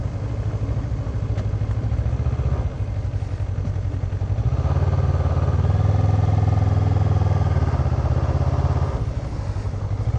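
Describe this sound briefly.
Kawasaki Ninja 650R parallel-twin engine running at low speed on a gravel road.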